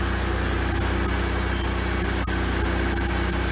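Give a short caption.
Gas engine of a homebuilt bandsaw sawmill running at idle just after starting.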